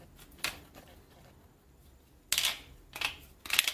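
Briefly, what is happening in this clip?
Unpacking.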